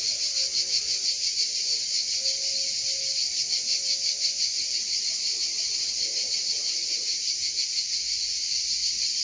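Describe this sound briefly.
A dense, steady chorus of summer insects, a high-pitched continuous buzzing.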